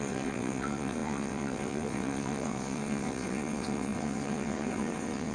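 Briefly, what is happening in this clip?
Sobo WP-3990 aquarium powerhead running, its outflow churning the water and drawing air into a steady stream of bubbling, over a low constant hum.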